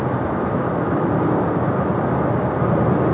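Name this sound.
freight train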